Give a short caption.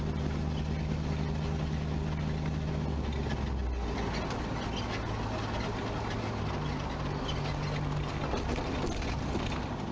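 Dodge Charger 'General Lee' engine running steadily while the car drives along a gravel road, with road and wind noise underneath.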